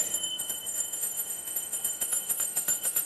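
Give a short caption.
Puja hand bell rung rapidly and continuously.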